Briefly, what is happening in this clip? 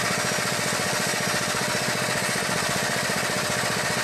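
Small petrol engine of a fish-feed pellet machine running steadily at speed.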